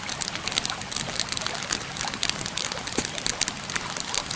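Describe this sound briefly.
Campfire crackling, with many brief sharp pops over a steady rush of flowing river water.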